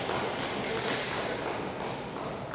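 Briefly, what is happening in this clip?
Table tennis balls clicking on tables and bats, scattered sharp taps over the steady din of a large sports hall.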